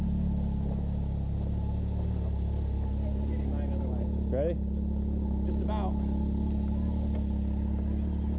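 Side-by-side UTV engine idling steadily close to the microphone, a loud, even low hum with no revving.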